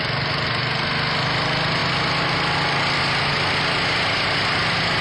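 Sears garden tractor engine running loud and steady under load, pulling a weight sled down the track.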